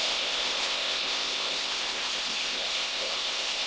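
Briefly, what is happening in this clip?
Steady hiss of steam from the Dorking Greystone Lime Co. No. 3 "Captain Baxter", a small 0-4-0T steam tank locomotive, as it moves slowly and stands at the water column. The hiss holds even throughout, with no exhaust beats.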